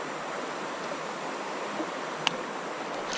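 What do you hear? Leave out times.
Steady outdoor ambience on a calm tropical forest river.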